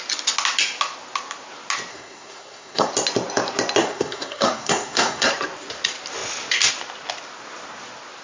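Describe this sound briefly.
Glassware and utensils clinking and knocking on a kitchen counter.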